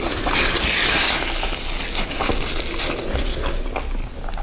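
Paper napkin being crumpled in the hand: a short burst of crinkling about half a second to one and a half seconds in, followed by a few small crackles and clicks.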